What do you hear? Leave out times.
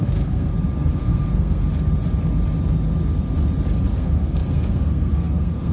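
Jet airliner engines at takeoff thrust, heard from inside the cabin: a loud, steady rumble with a thin, steady high whine through the takeoff roll, liftoff and initial climb.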